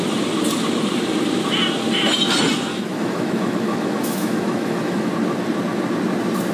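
Diesel locomotive running at a standstill against a passenger coach during shunting, a steady low rumble, with a few short metallic clinks about one and a half to two and a half seconds in.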